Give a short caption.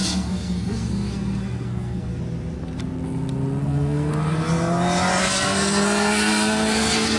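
Sport motorcycles lapping a race track, their engines revving hard.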